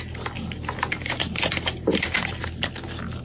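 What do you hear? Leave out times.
Sharp clicks and clacks of a Benelli Super Vinci shotgun being handled over its plastic hard case, parts knocking and snapping.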